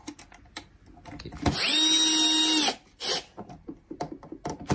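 Bosch Professional cordless drill/driver driving a screw to fix a hook bracket: the motor runs at a steady pitch for about a second, gives a brief blip shortly after, and starts again at the very end. Small clicks of the screw and bracket being handled come between the runs.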